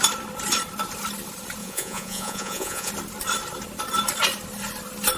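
Metal spatula scraping and knocking against a metal kadai in repeated strokes while chopped onions, capsicum and garlic are stirred as they fry, over a faint sizzle.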